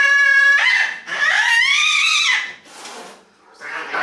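An angry domestic cat yowling while held down: two long wails, the first rising in pitch and the second rising then falling, followed by shorter, rougher sounds.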